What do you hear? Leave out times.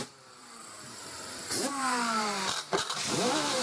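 Scattered scraping strokes and clicks of a Surform file ('cheese grater') on body filler.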